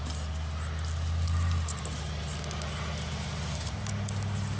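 An engine running steadily at idle, a low, even hum that swells slightly about one and a half seconds in.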